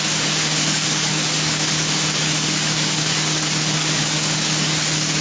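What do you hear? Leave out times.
Steady hiss of a light aircraft's intercom/headset audio feed, with a faint low hum underneath.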